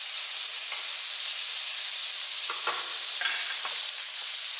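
Sliced cucumber, carrot and tomato sizzling in hot oil in a frying pan, with a black spatula scraping and tossing them a few times. The loudest stroke comes about three seconds in.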